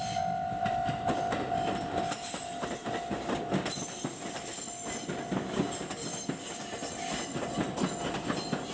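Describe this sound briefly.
JR Kyushu 787-series electric train passing close by, its wheels clacking over the rail joints with a running rumble, while a level-crossing alarm bell rings as one steady tone.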